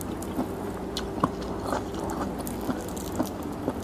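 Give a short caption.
Close-miked chewing of raw octopus in a spicy seafood salad: a steady run of small wet mouth clicks and soft crunches.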